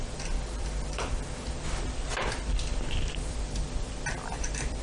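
Scattered small clicks and taps from wires and a screwdriver being worked at a circuit board's screw terminal: a few sharp ticks, the clearest about two seconds in and another just before the end, over a faint low hum.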